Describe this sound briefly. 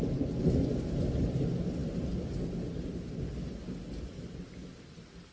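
Thunderstorm recording.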